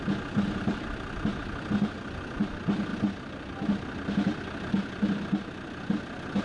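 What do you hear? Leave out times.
A vehicle engine running steadily, starting abruptly after a brief silence.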